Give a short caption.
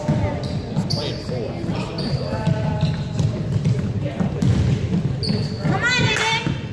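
A basketball dribbled and bouncing on a hardwood gym floor, with voices calling out across the echoing gym.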